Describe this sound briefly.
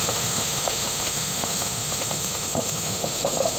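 Sliced onions sizzling in hot oil in a steel pot, a steady hiss as they are stirred with a wooden spatula.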